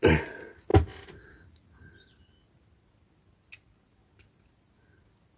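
A diecast toy car's metal base and wheels being handled and pressed into place by hand, giving a short rubbing noise and then one sharp click about half a second in, followed by a few faint light ticks.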